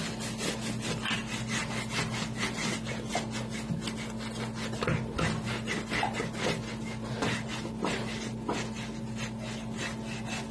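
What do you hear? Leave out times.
Rolling pin rolling out bread dough on a countertop: faint rubbing with a few light knocks as the pin comes down on the dough and counter.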